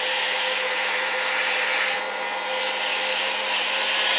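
Electric heat gun running steadily, an airy blower rush with a steady motor hum, shrinking heat-shrink tubing onto wires.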